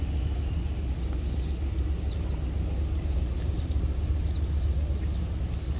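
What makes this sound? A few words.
bird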